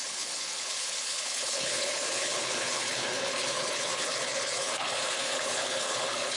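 Ribs and vegetables sizzling in a stainless steel stew pot on a ceramic hob. About one and a half seconds in, white wine is poured into the hot pot and the sizzling grows louder and stays so as the wine starts to cook off.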